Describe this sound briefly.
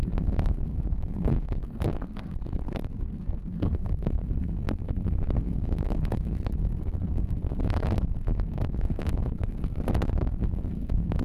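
Wind buffeting the microphone on a moving bicycle, with frequent knocks and rattles as the bike jolts over a rough, muddy woodland path.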